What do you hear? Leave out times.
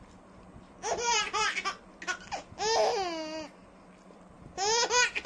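A baby giggling.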